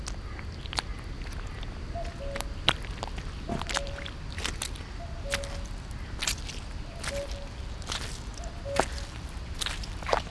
path of seasons, forest edge, piramida - mud walk, cuckoo
Maribor, Slovenia, 28 April